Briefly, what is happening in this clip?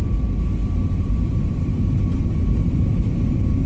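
Jet airliner cabin noise on descent, heard at a window seat: a steady low rumble of engines and airflow, with a faint high whine that slowly drops in pitch.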